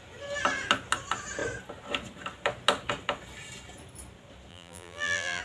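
Rose-ringed parakeet giving two short, bleat-like calls, about half a second in and again near the end, with a run of sharp clicks between them.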